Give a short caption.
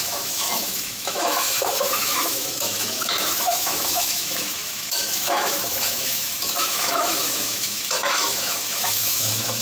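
Boroi (jujube plums) frying in hot mustard oil with spices, sizzling steadily while a spatula stirs them round the pan with frequent scrapes and clicks against the metal.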